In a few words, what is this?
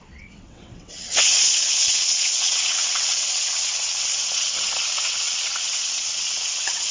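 frying fish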